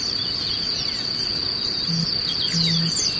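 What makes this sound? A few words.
turkey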